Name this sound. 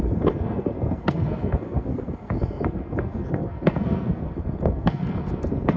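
fireworks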